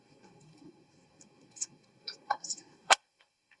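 Small craft scissors snipping at a thick bundle of yarn to cut a pom-pom: scattered light clicks of the blades, with one sharper click about three seconds in. The small scissors are struggling to get through the bundle.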